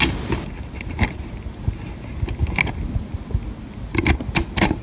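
Small screwdriver turning tiny screws in the chrome metal chassis of a Sennheiser SKM 5000 microphone: faint, scattered metallic clicks and ticks, with a quick cluster of clicks about three and a half to four and a half seconds in.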